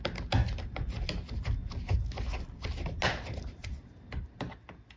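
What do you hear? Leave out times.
Precision screwdriver turning out the screws of a laptop's heatsink and fan assembly: scattered light clicks and ticks of the bit and metal screws at irregular moments, a few sharper than the rest.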